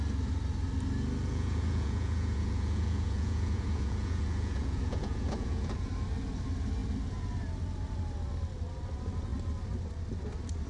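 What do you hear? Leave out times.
Can-Am Outlander 570 ATV's V-twin engine running under way at a steady low speed, heard from the rider's seat.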